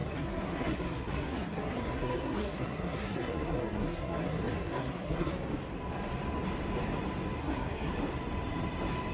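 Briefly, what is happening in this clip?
New York City Subway 7 train pulling into an elevated station, its cars running past with a loud, steady rumble and rhythmic clicking of the wheels over rail joints.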